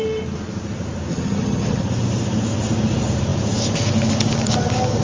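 A motor vehicle's engine running, with a brief steady horn-like note right at the start and a few sharp clicks about three and a half to four and a half seconds in.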